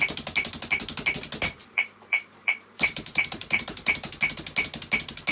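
Drumsticks playing fast, even strokes on a practice pad along with a metronome clicking at about 170 beats a minute. The strokes stop on a louder hit about a second in, pause for about a second while the metronome keeps clicking, then start again.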